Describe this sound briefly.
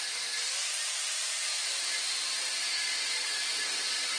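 A few sharp taps on steel.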